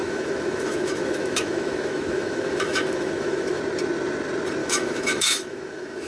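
A steady machine hum with a faint high whine, and a few sharp metallic clinks as the thin sheet metal is handled against the steel tube. The loudest clink comes about five seconds in.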